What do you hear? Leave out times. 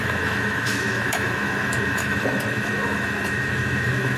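A spanner is worked on the front suspension nuts under a car, giving a few sharp metallic clicks.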